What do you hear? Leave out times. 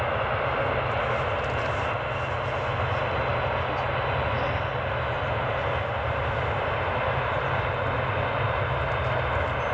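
Jet airliner engines heard as a loud, steady rushing noise that holds even throughout.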